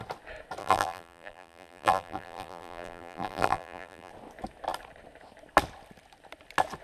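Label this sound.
wood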